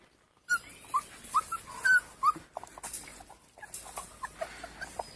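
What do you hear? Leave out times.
Schnauzer puppies whimpering and squeaking.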